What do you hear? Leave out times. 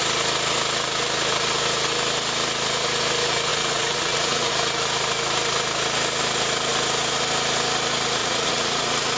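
Two-post bandsaw mill's small engine running steadily under load as its band blade cuts lengthwise through a log.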